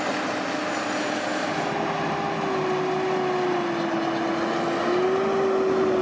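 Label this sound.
farm machinery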